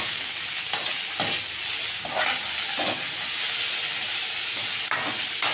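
Sliced onions frying in oil in a kadai, sizzling steadily while a spatula stirs them. The spatula scrapes and knocks against the pan about once a second.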